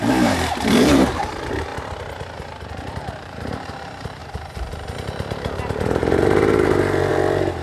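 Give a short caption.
Enduro motorcycle engine revving.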